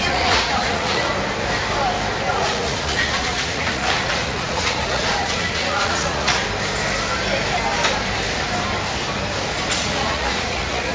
budapest, blaha lujza tér, supermarket
inside an hungarian, german supermarket, crowded with trolleys passing bye
international city scapes and social ambiences